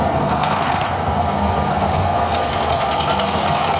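The Mirage volcano eruption show: a loud, steady low rumble from the show's sound system. Fast ticking, like rattling percussion, joins in, strongest over the last second and a half.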